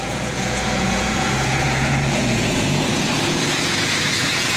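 A minibus drives past on a wet road: its engine hum builds, then the hiss of its tyres on the wet surface swells and is loudest near the end.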